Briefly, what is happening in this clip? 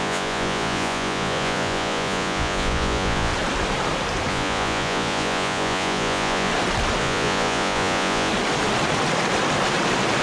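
Shallow river rushing over rocks in small rapids.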